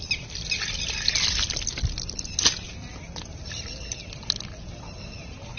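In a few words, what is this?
water splash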